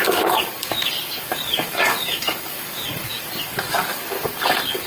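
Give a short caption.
Outdoor village ambience: small birds chirping again and again, with a few louder short clucks from chickens now and then.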